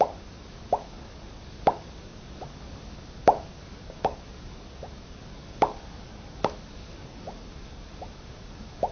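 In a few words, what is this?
mouth sounds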